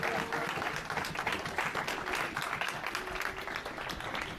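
Congregation applauding: many hands clapping irregularly, thinning out a little near the end.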